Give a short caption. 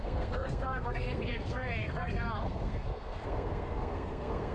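Mumbai suburban local train running at speed, heard from its open doorway: a steady, loud rumble of wheels on rails mixed with rushing air.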